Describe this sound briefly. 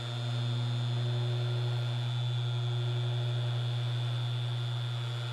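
Small electric polisher running steadily, buffing automotive clear coat with a finishing pad and finishing polish: a strong low hum with a thin high whine over it.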